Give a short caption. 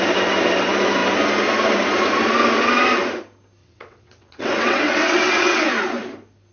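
Sage Smart Grinder Pro conical burr grinder running, grinding espresso beans into the portafilter.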